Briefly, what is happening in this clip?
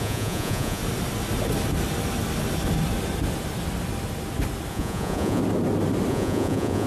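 Propeller-driven transport aircraft heard from inside the cockpit on a runway.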